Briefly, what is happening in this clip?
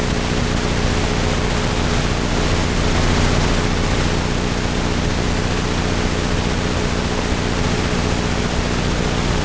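Loud static hiss from an analog FPV video receiver's audio channel.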